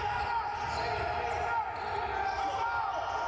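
Live basketball court sound on hardwood: a ball bouncing, a few short squeaks of sneakers, and the hum of a large hall.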